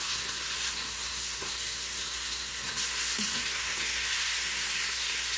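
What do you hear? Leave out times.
Raw chicken thighs sizzling in hot olive oil in an Instant Pot's stainless steel inner pot on its sauté setting: a steady sizzle. A few sharp clicks of the tongs against the pot come through as the pieces are laid in.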